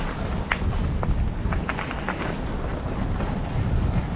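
Mountain bike riding a dirt trail: a steady low rumble of wind on the microphone and tyres, with a few sharp clicks and rattles about one and two seconds in.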